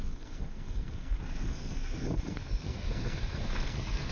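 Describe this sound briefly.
Wind rushing over an action camera's microphone as a mountain bike descends a rough dirt trail, with a steady low rumble and frequent knocks and clatter from the tyres and bike over the ground.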